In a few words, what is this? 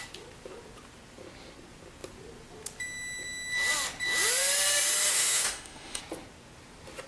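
cordless drill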